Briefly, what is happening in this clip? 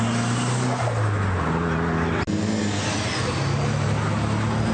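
Cars driving past one after another, their engines revving up and easing off in turn.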